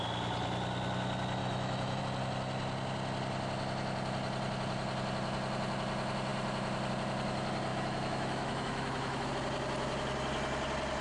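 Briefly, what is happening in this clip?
Cummins NTC 400 inline-six diesel of a 1972 Peterbilt 359M idling steadily.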